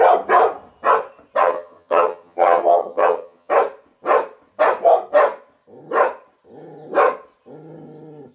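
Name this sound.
dog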